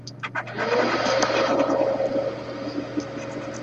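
Scratching the coating off an instant lottery scratch-off ticket: a few light ticks, then from about a second in a steady rasping scrape as the crossword squares are rubbed off.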